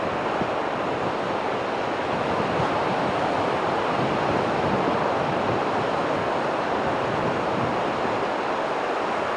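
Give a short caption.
Ocean surf: rows of waves breaking close to shore, a continuous, steady rush of water.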